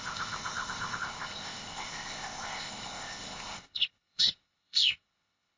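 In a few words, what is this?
sparrow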